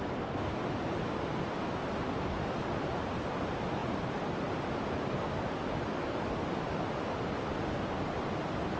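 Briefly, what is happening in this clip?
Steady rush of a shallow, rocky creek flowing.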